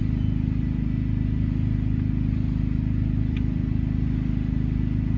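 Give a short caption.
Bobcat T595 compact track loader's diesel engine idling steadily, freshly cold-started in freezing weather after glow-plug warm-up.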